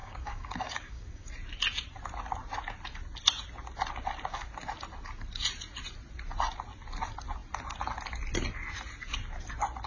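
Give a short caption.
A young macaque breaks open the thin brittle shells of longan fruit with its fingers and chews the flesh, making irregular small cracks and crunches.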